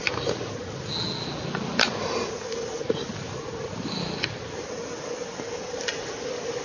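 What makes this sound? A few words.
clicks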